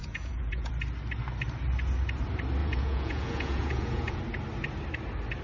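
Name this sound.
flasher relay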